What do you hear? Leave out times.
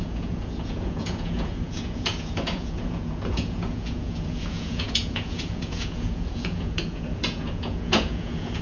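A hand screwdriver tightens the mounting screws of an interior door knob, making irregular small metallic clicks and ticks. A steady low hum runs underneath.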